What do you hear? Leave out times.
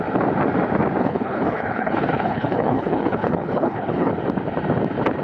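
Sikorsky S-64E Air-Crane heavy-lift helicopter, a twin-turbine machine, climbing away after refilling with its snorkel hanging. Its rotor and engines make a steady dense noise, mixed with wind on the microphone.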